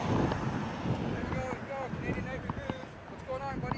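Tractor-trailer driving past on the road, a broad rush of tyre and engine noise that fades away over the first second or two.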